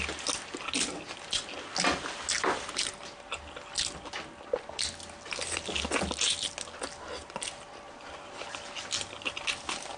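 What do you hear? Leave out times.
Biting and chewing crispy fried chicken (Jollibee spicy Chickenjoy): the battered skin crunches and crackles.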